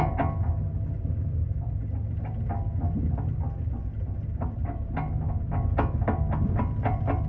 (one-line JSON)
{"title": "Upper Bay - The Inner Ferry", "date": "2018-06-03 15:30:00", "description": "Contact mic recording (Cortado MkII ).\nSounds of Staten Island Ferry's engine, some wind and metal sounds.", "latitude": "40.69", "longitude": "-74.04", "timezone": "America/New_York"}